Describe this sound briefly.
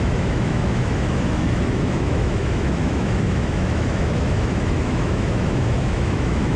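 Cirrus SR22 light aircraft in cruise: the drone of its six-cylinder piston engine and propeller under a loud, even rush of air, steady and unchanging throughout.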